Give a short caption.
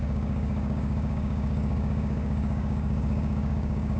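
Harley-Davidson Heritage Classic 114's Milwaukee-Eight V-twin running through a Rinehart exhaust while riding, a loud low beat.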